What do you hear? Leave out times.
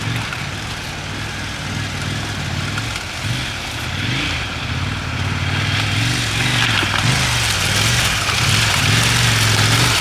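Large adventure motorcycles, a KTM 1290 Super Adventure and a BMW R 1250 GS, climbing a loose gravel washout, the engine note rising and falling under throttle while the tyres crunch over the stones.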